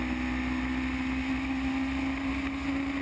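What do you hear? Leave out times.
Formula BMW race car's 1.2-litre four-cylinder engine at full throttle, climbing in pitch and dropping sharply at each upshift.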